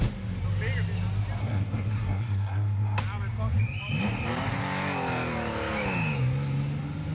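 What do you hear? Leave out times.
Classic Porsche 911 air-cooled flat-six engine idling steadily during a pit-lane driver change.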